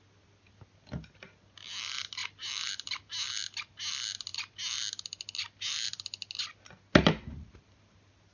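Hot glue gun being squeezed along a fabric edge: about six short, scratchy rasps roughly a second apart. A single loud knock follows near the end as the gun is set down on the table.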